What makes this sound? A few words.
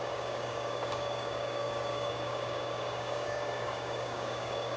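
potter's wheel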